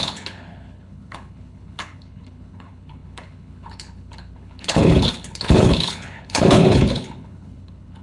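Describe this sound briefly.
Jonsered 625 two-stroke chainsaw being pull-started: about a dozen short pulls on the recoil starter, coming in groups with pauses between.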